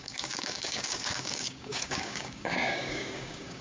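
Plastic wrapper of a freshly opened hockey card pack crinkling and the cards rustling as they are pulled out and handled, a dense run of sharp crackles for the first second and a half, then a softer, steadier rustle.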